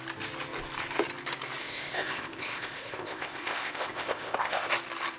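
Light crinkling and rustling of a rolled diamond-painting canvas and its plastic protective film being unrolled by hand on bubble wrap, with scattered soft clicks and crackles.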